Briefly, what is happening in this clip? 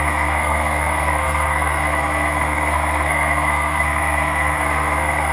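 Light aircraft's engine and propeller running at a steady, unchanging drone in flight, heard from inside the cabin.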